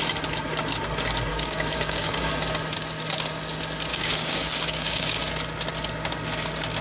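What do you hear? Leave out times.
Plastic window-tint film crinkling and crackling as it is peeled off the tractor cab glass and bunched in the hand.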